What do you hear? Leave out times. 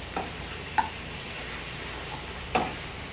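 Chicken pieces sizzling in a hot frying pan while metal tongs turn them, with several sharp clicks of the tongs against the pan.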